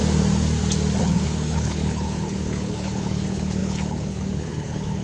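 A motor vehicle's engine running at a steady pitch, growing fainter as it moves off.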